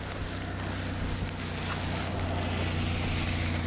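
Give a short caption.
Touring motorcycle approaching and passing by.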